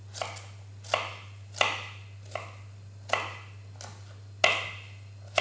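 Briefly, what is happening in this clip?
Chef's knife chopping a peeled carrot on a wooden chopping board.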